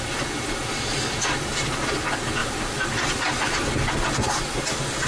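Scattered light clicks and rubs of small plastic wire plugs and a circuit board being handled, as connectors are pulled from a 3D printer's main board. A faint steady hum runs underneath.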